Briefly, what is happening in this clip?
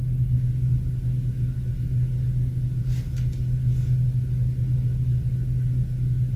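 A steady low hum runs under the recording.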